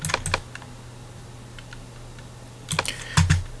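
A few sharp clicks from working a computer's mouse and keys: two just after the start and a small cluster about three seconds in, over a steady low electrical hum.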